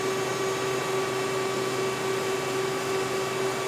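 Steady machine-shop background hum and hiss, with one clear mid-pitched tone and a fainter higher tone running through it.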